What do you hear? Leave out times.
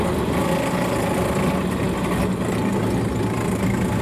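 Small mountain monorail car's engine running steadily as the car crawls along its rail, heard from on board.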